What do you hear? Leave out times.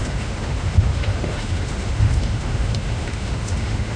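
Soft, steady rain falling on a rooftop, with individual drops ticking here and there.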